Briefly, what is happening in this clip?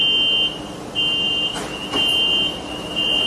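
Metro train's door-closing warning beeping.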